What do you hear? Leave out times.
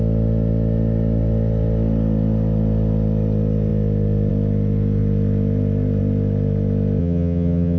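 Small motorbike engine running steadily at a cruise while riding, its pitch rising and falling slightly a couple of times.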